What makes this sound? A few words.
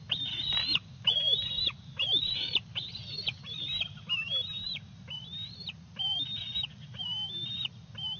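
bald eagle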